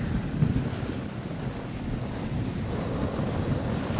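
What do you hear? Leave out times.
Wind buffeting the microphone on a moving dog sled: a steady, low rushing rumble with no distinct events.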